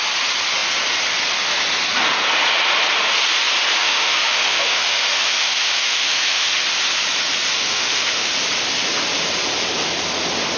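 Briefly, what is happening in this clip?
Loaded bottom-dump ore cars rolling slowly over an unloading pit while ore pours out of their open hopper gates, a steady rushing hiss.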